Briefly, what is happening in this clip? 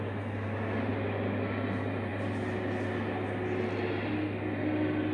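Steady indoor room noise: a constant low hum under an even hiss.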